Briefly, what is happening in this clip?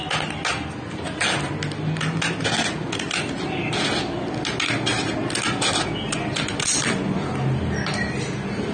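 Scissors cutting a sheet of sandpaper: a run of sharp, irregular snips and clicks as the blades work through the backing.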